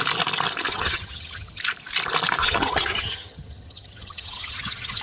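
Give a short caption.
A few faint chirps over quiet outdoor ambience.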